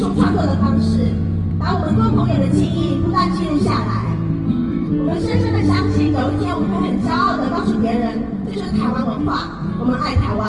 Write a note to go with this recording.
A group of college students singing, Anti-Nuclear Power, Zoom H4n+ Soundman OKM II